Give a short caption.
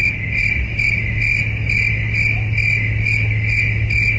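Crickets chirping in a steady, even rhythm of high-pitched pulses.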